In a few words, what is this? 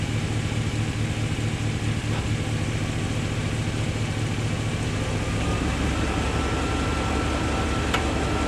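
transfer case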